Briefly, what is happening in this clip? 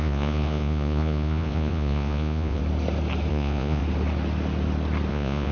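Waves washing against shoreline rocks over a steady low drone of a boat engine running at constant speed, with a few faint clicks from handling tackle.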